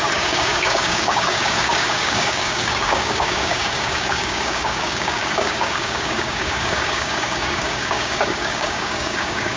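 Hot peanut oil in a turkey-fryer pot hissing and bubbling hard as a whole turkey is lowered in, with scattered crackling pops throughout: moisture in the bird boiling off as steam.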